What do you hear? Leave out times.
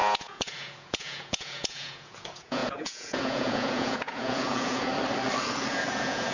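Woodworking sounds from building a pine frame.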